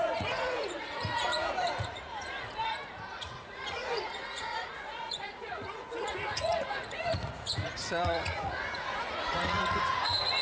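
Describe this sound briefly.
A basketball being dribbled on a hardwood court during live play, its bounces heard as repeated low knocks, over a steady bed of players' and crowd voices in an arena.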